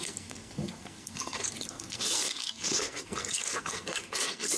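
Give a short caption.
Close-miked mouth sounds of a person eating seafood: irregular wet chewing and biting, with several louder noisy bursts spread through.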